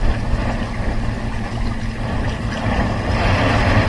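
Gentle sea swell washing against a rocky breakwater, with a low rumble of wind on the microphone; the hiss of water swells slightly about three seconds in.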